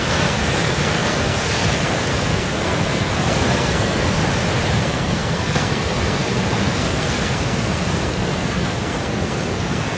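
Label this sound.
ocean surf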